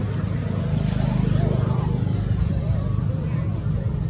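Steady low rumble of a running motor, with people's voices in the background.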